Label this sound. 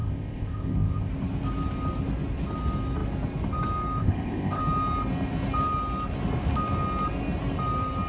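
backup alarm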